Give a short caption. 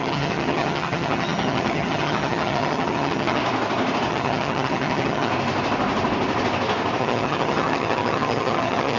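Big Thunder Mountain Railroad's mine-train roller coaster running along its track, heard from on board.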